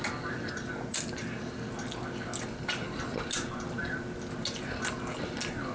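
Close-miked eating of rotisserie chicken: scattered wet mouth clicks and smacks from chewing and licking fingers, with about a dozen sharp clicks at irregular intervals over a faint steady hum.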